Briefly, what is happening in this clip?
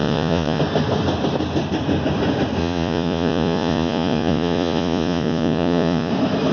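Double-stack container train's well cars rolling past: steady, continuous noise of steel wheels running on the rails.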